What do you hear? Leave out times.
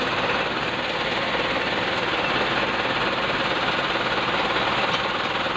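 Radio-controlled Huina dump truck's drive motor and gearbox running steadily under load as its mud-caked wheels churn in deep mud.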